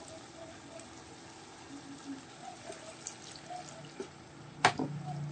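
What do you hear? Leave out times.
Chicken and sliced red peppers sizzling in a nonstick frying pan on an induction cooktop.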